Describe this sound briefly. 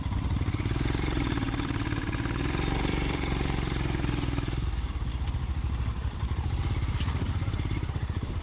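Royal Enfield Scram 411's single-cylinder engine running at low revs as the bike idles and creeps forward off-road.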